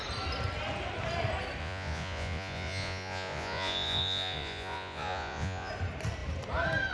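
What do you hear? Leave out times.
Basketball game sounds on a gym's hardwood court: the ball bouncing and a few short high sneaker squeaks, under a steady background of players' and spectators' voices.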